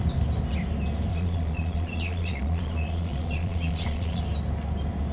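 Birds chirping: many short, quick calls scattered throughout, over a steady low background hum.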